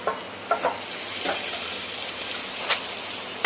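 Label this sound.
cooking pan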